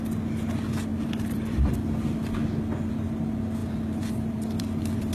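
Scissors snipping through thin cork board: a few faint, short cuts over a steady low hum, with one soft thump about two seconds in.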